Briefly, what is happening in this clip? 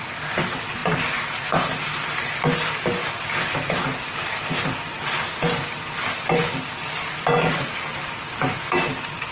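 Chicken and carrot strips frying in sauce in a stone-coated nonstick wok, a steady sizzle under irregular scrapes and knocks of a wooden spatula stirring them.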